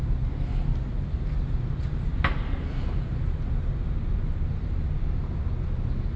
鹽埕區新化里, Kaoshiung City - Morning pier
Birds singing, Morning pier, Sound distant fishing, People walking in the morning
14 May, 06:24